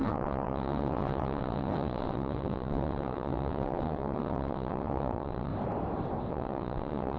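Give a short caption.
Rushing whitewater and wind on a surfboard-mounted action camera as the board rides through breaking foam.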